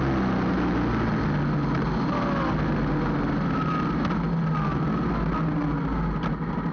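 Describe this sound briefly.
Yamaha Tracer 700's 689 cc parallel-twin engine running as the motorcycle rides along, heard close to the right footpeg.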